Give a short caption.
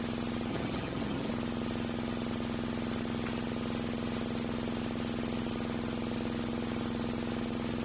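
Homemade circular sawmill with its motor running steadily, the big blade spinning with a constant hum.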